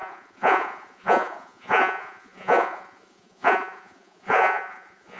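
Australian cattle dog (blue heeler) barking on command, eight single barks evenly spaced at a little under one a second, the dog counting to ten. The barks slow slightly toward the end, and one about four seconds in is the loudest.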